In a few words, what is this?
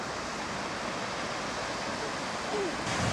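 surf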